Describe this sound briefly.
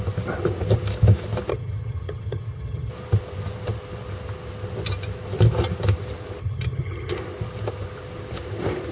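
Small clicks, taps and light rattles of plastic parts being handled as a desoldering gun's plastic housing and its spring-loaded trigger parts are fitted back together by hand, with a few sharper knocks.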